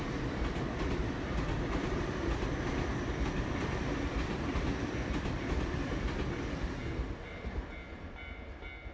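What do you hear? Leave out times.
Japanese level-crossing alarm bell ringing in a steady, even rhythm.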